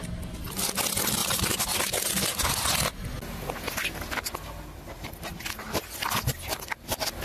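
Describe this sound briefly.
A car tyre rolling over and crushing plastic bottles filled with water beads: plastic crackling and popping.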